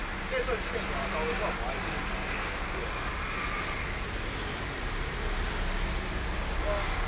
中央北路, Beitou District, Taipei City - Around the corner